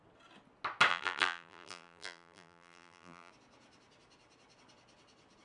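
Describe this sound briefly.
Small flexible sanding file rubbed back and forth over dried filler putty on a plastic model part.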